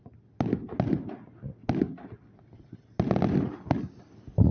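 Fireworks bursting: a string of sharp bangs about half a second in and near two seconds, a dense rapid cluster a little past three seconds, and a deeper boom near the end.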